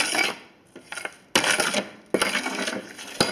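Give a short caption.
Metal hand scoop scraping and scooping loose potting soil across a tabletop, in a series of short gritty strokes, several starting with a sharp knock as the blade hits the surface.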